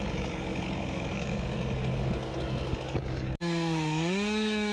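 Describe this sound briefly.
Chainsaw cutting oak.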